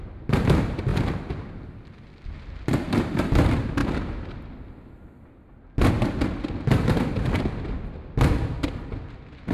Lishan St., Taipei City - Distance came the sound of fireworks
Distance came the sound of fireworks, Traffic Sound
Please turn up the volume a little. Binaural recordings, Sony PCM D100+ Soundman OKM II
Neihu District, Taipei City, Taiwan, 12 April 2014, ~21:00